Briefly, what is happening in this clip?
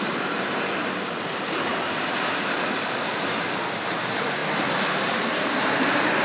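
Jet engine noise from an Air India Boeing 787's twin turbofans as the airliner passes low on its landing approach.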